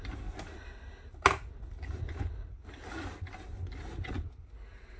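An RV window roller shade being pulled down by hand, its fabric and roller mechanism rustling, with one sharp click about a second in and a low rumble underneath.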